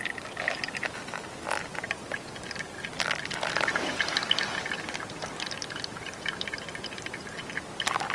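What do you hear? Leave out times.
Hot water poured from a metal mug onto coffee grounds in a paper filter, in several separate pours, with dripping from the filter between them.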